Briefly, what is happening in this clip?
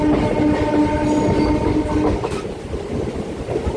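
Rumble and clickety-clack of a MEMU passenger train's wheels running over the rails and points, with a few sharp knocks.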